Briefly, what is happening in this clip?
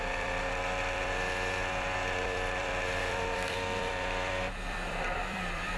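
A Yamaha R1's inline-four engine running hard at high revs. Its pitch climbs slowly through long pulls, with short drops at gear changes, under a rush of wind noise.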